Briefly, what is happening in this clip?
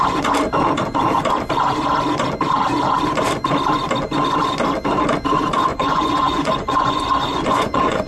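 Siser Juliet vinyl cutting machine running as it cuts a stencil: a steady motor whir that changes as the carriage moves, with frequent small clicks throughout.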